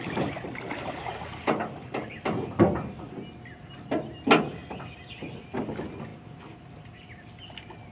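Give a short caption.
Scattered knocks and clanks from an old aluminum boat hull being worked loose and shifted in a pickup truck bed, with splashing from wading in shallow water.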